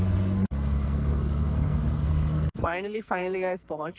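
A bus engine running steadily at close range, with a low even hum. It breaks off sharply a little under a second in and resumes, then stops abruptly near three seconds, when a man starts talking.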